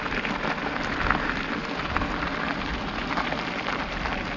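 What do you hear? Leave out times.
Mountain bike riding over a gravel track: tyres crunching and crackling over loose stones, mixed with a steady rush of wind on the mic.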